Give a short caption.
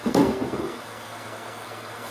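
Road case latches being undone and its aluminium-edged cover lifted off: a series of sharp metallic clicks and clunks, some in quick pairs, over a steady low hum.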